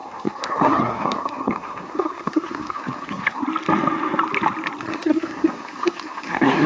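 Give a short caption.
Muffled, surging water sloshing and gurgling, heard underwater through the camera's own microphone while snorkelling, with scattered sharp clicks.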